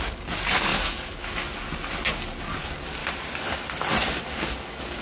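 Black plastic packaging rustling and crinkling as it is pulled off a cardboard tube, with a few sharp crackles.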